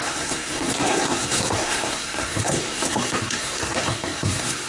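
Gloved hands handling a plastic Hyundai Solaris headlight housing and its bulb socket and wiring: a scatter of small, irregular clicks and knocks of hard plastic.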